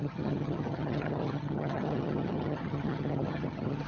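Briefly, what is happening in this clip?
Wind buffeting the microphone while a mountain bike rolls down a sandy dirt trail, its tyres rumbling and crunching over the ground. The noise is loud and steady, with constant rapid fluttering.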